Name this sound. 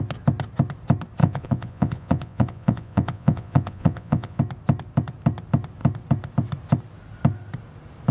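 car pedal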